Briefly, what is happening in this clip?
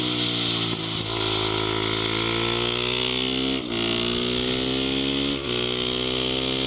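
Honda CRF450 supermoto's single-cylinder four-stroke engine on track, revs climbing repeatedly under acceleration and dropping sharply at gear changes and as it slows for corners, over a steady hiss.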